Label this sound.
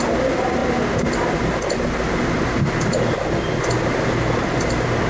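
computer mouse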